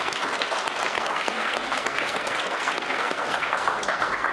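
A roomful of people applauding, with the clapping dying away near the end.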